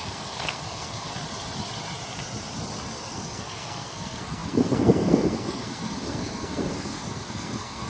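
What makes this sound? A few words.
wind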